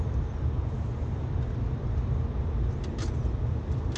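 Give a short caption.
Rooftop air-conditioning unit's compressor running: a steady low hum and rumble.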